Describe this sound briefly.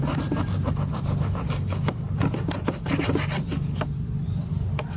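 A knife saws through a crusty bread loaf on a wooden cutting board, in repeated short rasping strokes of the blade through the crust, over a steady low rumble.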